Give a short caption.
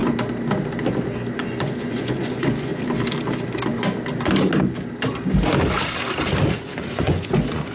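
Irregular knocks and clatter of hard objects being handled, over a steady low hum.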